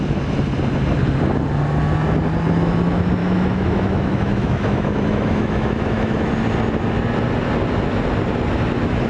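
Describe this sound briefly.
Road vehicle engine running under way, its pitch slowly rising and falling with the throttle.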